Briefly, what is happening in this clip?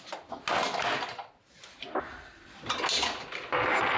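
Parts of a wood lathe being slid and set by hand, giving three short metal scrapes, the last the loudest, with the lathe not running.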